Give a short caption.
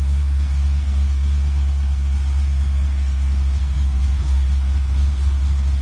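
A Fox Body Mustang's Holley EFI-equipped 302 (5.0 L) small-block Ford V8 idling steadily at about 1,000 rpm, heard from inside the cabin as a deep, even hum. The engine is still cold, with coolant at about 92 °F, which is why the idle sits that high.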